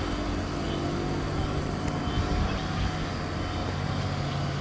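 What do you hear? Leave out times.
Outdoor ambience: a steady low hum under a wash of noise, with faint voices.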